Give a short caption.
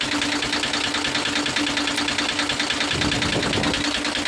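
Eicher Jumbo 20.16 truck's diesel engine running steadily with a rapid metallic knock. The knock comes from a broken inlet valve seat in cylinder 3: the seat has broken, the inlet valve has dropped, and seat fragments on the piston are striking the valve, which also makes the engine misfire.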